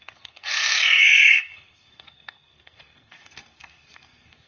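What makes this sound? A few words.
oriole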